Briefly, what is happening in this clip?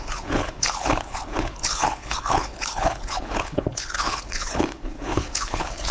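Crunching and chewing of a hard, blue crystal-coated candy stick, close to a clip-on microphone: a dense, irregular stream of sharp crunches.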